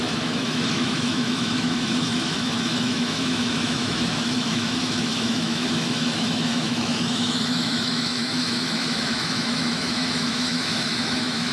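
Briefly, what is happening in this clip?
Engines of a twin-engine DC-3-type transport plane running on the ground.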